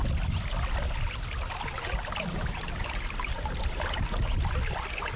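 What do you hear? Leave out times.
Creek water running over rocks, a steady rushing hiss, with irregular low rumbles and knocks on the microphone.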